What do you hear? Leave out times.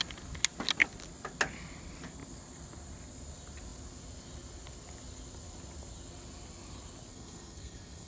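Insects in the grass giving a steady high-pitched drone, over the low rumble of a bicycle rolling up a concrete sidewalk.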